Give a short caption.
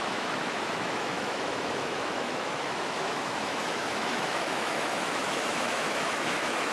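Flowing water of a mountain stream, a steady rushing hiss.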